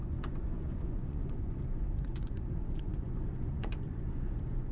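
Steady low rumble of a fishing boat's engine, with two sharp clicks, one about half a second in and one near the end.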